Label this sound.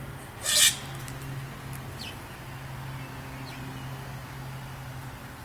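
bird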